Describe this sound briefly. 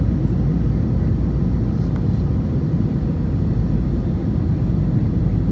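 Steady cabin rumble of an Airbus A321 airliner in descent, engine and airflow noise heard from inside the cabin by the window.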